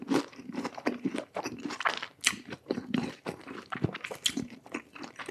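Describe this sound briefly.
Close-miked eating.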